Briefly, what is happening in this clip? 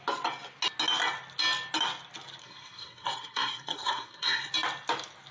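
Metal spoon stirring and scraping roasted gram, spices and curry leaves in a stainless steel pan: irregular clinks and scrapes.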